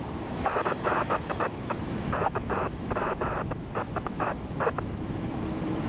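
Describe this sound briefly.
Boeing 747-400 freighter's jet engines running at low thrust as it taxis close by, a steady rushing noise with a faint high whine fading early on. Over it come repeated bursts of rapid clicking and rattling.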